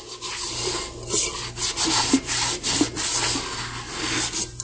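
Acetone-damp cotton tea towel rubbed over a sanded, glitter-coated epoxy tumbler: faint, repeated wiping strokes. The wiping cleans off sanding dust before the next coat of epoxy.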